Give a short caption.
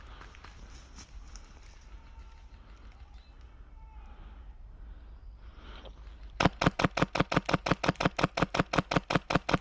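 Airsoft electric guns (AEGs) firing automatic bursts.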